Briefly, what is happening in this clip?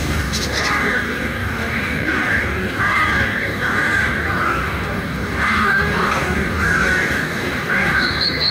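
Crows cawing over and over in a steady run of short harsh calls, with a few brief high chirps from a small bird.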